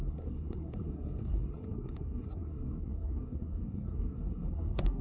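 Car driving at speed on a highway, heard from inside: a steady low rumble of road and engine noise, with a few faint clicks and a sharper click about five seconds in.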